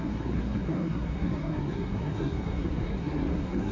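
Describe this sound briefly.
Argo Dwipangga passenger train running along the track.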